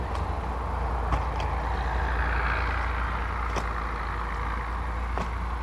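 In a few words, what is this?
firewood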